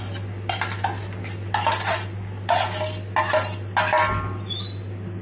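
A spoon scraping and knocking against a metal bowl as boiled brinjals, potatoes and cauliflower are tipped out of it into a metal kadai: a series of short scrapes and clinks, the loudest about four seconds in.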